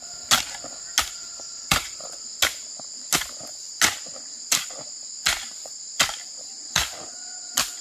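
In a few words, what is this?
insects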